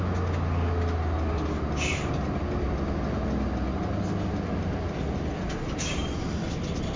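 Coach bus engine and road noise heard from inside the cabin as the bus slows down, the engine's low drone easing off about one and a half seconds in. Short hisses of compressed air from the air brakes come three times: about one and a half seconds in, about five and a half seconds in, and at the end.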